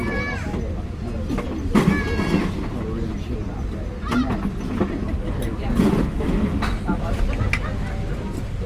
At the Pavillion Cafe, Victoria Park, London. UK - Pav Caff
The general ambient sitting outside the cafe looking out over the lake. There is much digging around in the freezer for ice cubes, voices and distant traffic.
MixPre 3 with 2 x Beyer Lavaliers.